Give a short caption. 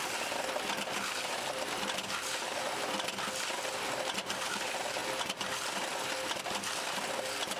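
Automated bottle-filling and conveyor line running: empty plastic bottles clattering against each other and the guide rails in a continuous stream of small clicks, over steady machine noise with a constant tone.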